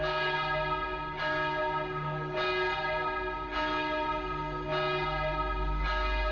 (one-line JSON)
{"title": "Aarau, Kirchplatz, Fountain, Bells, Schweiz - walk around the well", "date": "2016-06-30 11:54:00", "description": "Walk around the well, the bells are tolling, noon at Kirchplatz, people are starting to have lunch.", "latitude": "47.39", "longitude": "8.04", "altitude": "381", "timezone": "Europe/Zurich"}